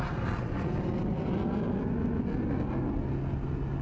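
Yamaha YZF R6 inline-four sportbike riding on the road, its engine heard under heavy wind rush on the mounted camera's microphone. The engine pitch shifts, then settles into a steady note about three seconds in.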